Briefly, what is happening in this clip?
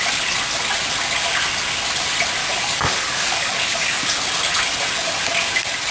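Aquarium water bubbling and trickling steadily as air bubbles rise through the tank.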